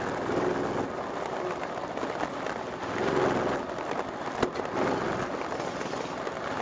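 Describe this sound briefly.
Predator-powered minibike engine, a small single-cylinder four-stroke, running at speed on a woodland dirt trail, its pitch rising and falling with the throttle several times.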